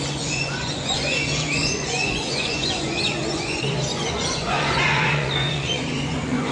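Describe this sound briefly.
A flock of small parrots chirping, many short upturned calls tumbling over one another.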